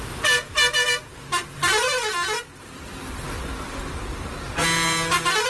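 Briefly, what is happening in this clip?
A bus's multi-tone horn.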